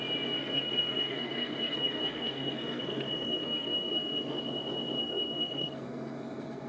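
Sound from an N-scale model of VIA Rail's F40PH-2D diesel locomotive: a steady high whine and a second whine that slowly falls in pitch, over a low rumble, stopping about six seconds in and leaving a faint hum.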